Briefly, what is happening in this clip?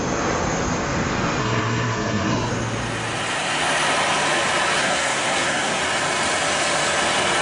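Boeing 737-900ER's CFM56-7B jet engines running loud during the landing roll on a wet runway, a steady rush mixed with tyre spray.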